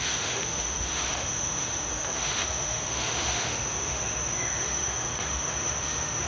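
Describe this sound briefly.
Insects droning steadily at one high pitch, with a few short sharp clicks and faint brief chirps over it.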